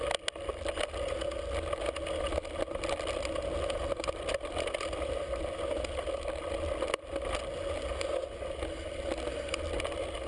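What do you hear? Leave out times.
Wind rushing over a handlebar-mounted camera's microphone as a mountain bike descends a dirt trail at speed, mixed with tyre noise and the rattle of the bike, with a few sharp knocks from bumps.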